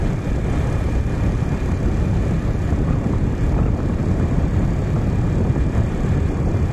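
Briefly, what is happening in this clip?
Wind buffeting the microphone and road and engine noise from a moving vehicle, a loud steady rush.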